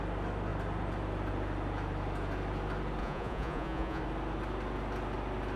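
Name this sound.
factory machinery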